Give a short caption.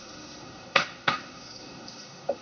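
Metal knitting needles clicking against each other as stitches are worked: four sharp clicks in two pairs. Faint short high-pitched chirps come and go behind them.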